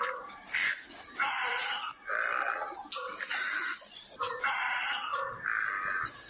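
A run of harsh, rasping animal calls, repeated about once a second, each short and loud.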